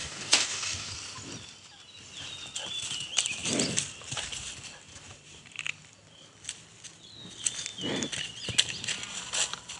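Footsteps and rustling on dry straw, with a faint, high, wavering call twice in the background.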